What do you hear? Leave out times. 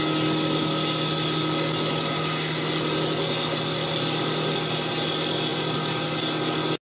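CNC wood lathe with a circular saw blade as its cutter, running at speed and cutting a spinning wooden baseball-bat blank during a 3 mm-deep pass. It makes a steady, loud whine over a hiss of wood being chipped away.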